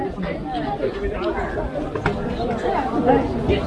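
Chatter of many people talking at once among the market stalls, several voices overlapping with no single voice standing out.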